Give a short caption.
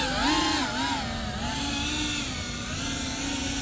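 FPV quadcopter (GEPRC CineLog 35) motors whining, several tones rising and falling together as the throttle changes.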